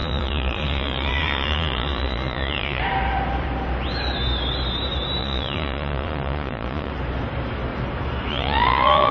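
Spectators whistling during a reining run: long whistles that rise and fall, several in the first half, then whoops and yells near the end, the loudest part, over a steady low arena hum.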